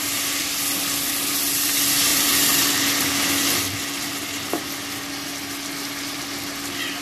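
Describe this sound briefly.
Potato and tomato pieces sizzling in hot oil in a wok while a silicone spatula stirs them.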